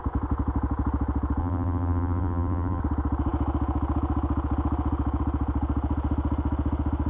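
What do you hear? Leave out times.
KTM 525 XC quad's single-cylinder four-stroke engine starting and settling into a steady idle.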